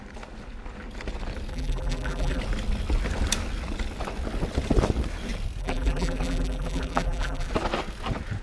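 Mountain bike riding fast over dirt singletrack: tyres rolling on dirt and leaves, with the bike's frame and chain rattling and clicking over bumps. Wind buffets the camera microphone as a steady low rumble. It gets louder about one and a half seconds in as the speed picks up.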